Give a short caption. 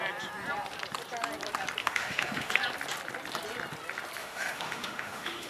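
Baseball spectators and players calling out and cheering with scattered sharp claps as the ball is put in play off a hit.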